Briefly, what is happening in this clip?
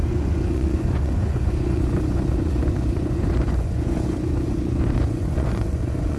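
YCF 88 pit bike's small single-cylinder four-stroke engine running while being ridden: a steady drone that drops off briefly a few times, with some rattling along the way.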